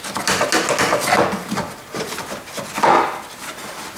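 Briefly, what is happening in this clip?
Honda Civic's plastic windshield cowl cover being bent and pulled free by hand: irregular creaks, rubs and sharp clicks of the plastic panel.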